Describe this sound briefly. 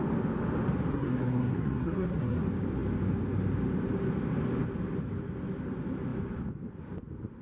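Diesel engine of a GP40-2 freight locomotive running as it rolls slowly past pulling hopper cars.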